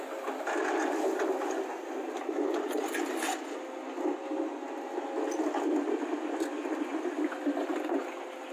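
Hydraulic crawler excavator running steadily while loading broken rock: clattering and knocks of stone tumbling from the bucket and scraping in the pile, the loudest crash about half a second in, with more knocks scattered through.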